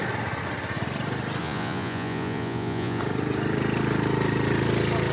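Small motor scooter engine running with a steady note, getting louder about three and a half to four and a half seconds in.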